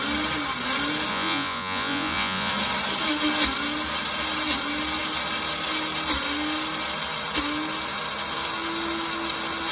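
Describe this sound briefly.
A single-serve cup blender's motor runs, grinding chunks of órgano cactus with no water added.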